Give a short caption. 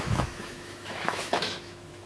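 A steady low hum.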